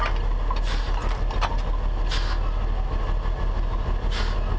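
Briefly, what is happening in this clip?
Heavy diesel truck engine running steadily with a deep rumble, with several short bursts of hiss over it.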